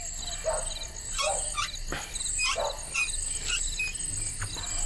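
Crickets chirping steadily in a rapid, high-pitched trill, with a few short faint sounds scattered over it.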